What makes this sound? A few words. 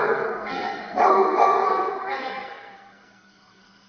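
dog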